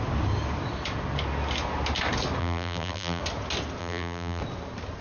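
Irregular mechanical clicking and clattering over a low steady hum, which cuts off suddenly near the end.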